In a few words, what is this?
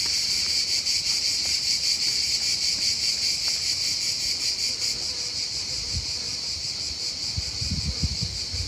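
cicadas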